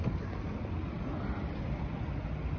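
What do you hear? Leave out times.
Town street traffic.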